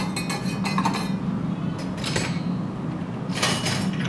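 Small stainless steel toy pots, lids and dishes clinking against each other as they are picked up and set down, in quick clusters of light metallic clinks: one at the start, one around the middle and one near the end.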